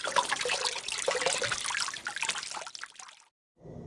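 Water bubbling and trickling, with many small splashes, cutting off suddenly about three and a half seconds in.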